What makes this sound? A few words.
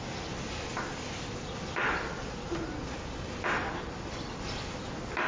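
knife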